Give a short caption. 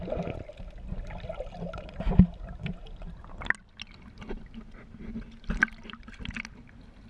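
Water sloshing and gurgling.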